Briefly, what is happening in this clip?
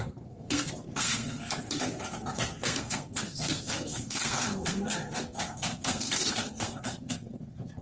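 Spatula scraping and knocking against a wok in irregular strokes, stirring chicken feet in a thick sauce.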